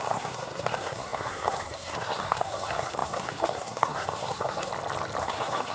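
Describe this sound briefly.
Mutton curry in a karahi bubbling faintly at a simmer in its tomato and coconut-oil gravy, with a spatula stirring through it and now and then knocking against the pan.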